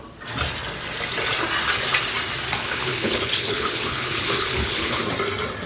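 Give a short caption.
A single thump.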